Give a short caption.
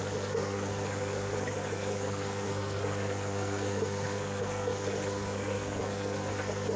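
Marine aquarium equipment running: a steady low pump hum with the sound of circulating water over it.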